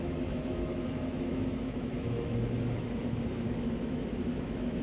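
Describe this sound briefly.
Steady hum of a Sapsan (Siemens Velaro RUS) high-speed electric train heard inside the driver's cab as it rolls slowly out of the depot.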